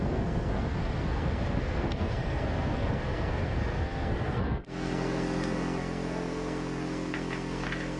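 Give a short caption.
A loud rushing roar at a coal forge fire.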